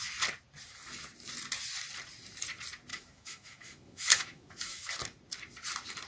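Book pages rustling as they are leafed through, looking up a Bible passage: soft, irregular paper strokes with a couple of sharper page turns near the end.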